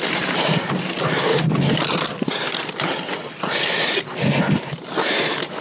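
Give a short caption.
Mountain bike (2019 Giant Stance 2) rolling along a dirt singletrack.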